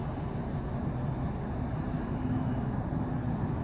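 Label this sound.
ship engine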